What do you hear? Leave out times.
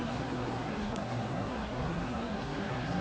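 Steady background hum and hiss with no speech, holding at one level throughout, with a couple of faint ticks.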